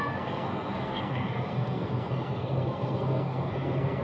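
A motor vehicle engine hums steadily, growing a little louder in the second half, over a steady outdoor noise background.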